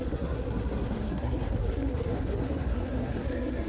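Motorcycle engine running at low idle-like revs as the bike creeps along, a steady low rumble.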